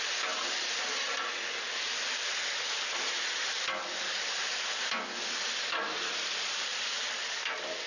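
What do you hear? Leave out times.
Sliced chicken sizzling on a hot Blackstone flat-top griddle while metal spatulas scrape and push it into a pile.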